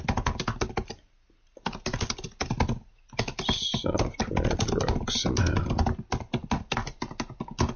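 Typing on a computer keyboard: quick runs of keystrokes, with a short pause about a second in.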